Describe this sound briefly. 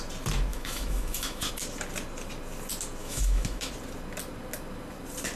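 Scattered light clicks and taps from hands handling things at a desk.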